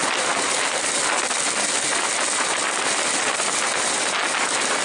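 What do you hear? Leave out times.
Bicycle tyres rolling over a loose gravel road: a steady crackling hiss of grit and stones with many small clicks, picked up by a bike-mounted camera.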